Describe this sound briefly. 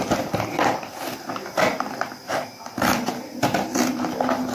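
Scissors snipping through a thin cardboard box, a string of irregular sharp snips and clicks with some crinkling of the card.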